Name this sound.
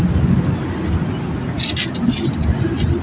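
digging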